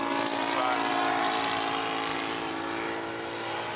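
Radio-controlled model Spitfire's engine and propeller droning steadily in flight, fading a little as the plane draws away and swelling slightly again near the end.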